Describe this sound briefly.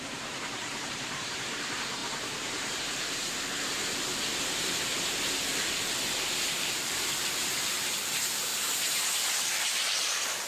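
Two steam locomotives working hard under load, with steam exhaust and hiss over the clatter of wheels on rail.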